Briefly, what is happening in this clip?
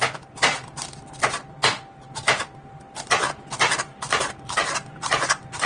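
Broad-bladed kitchen knife slicing bell peppers into thin strips, its edge tapping on a stainless steel cutting board with each cut.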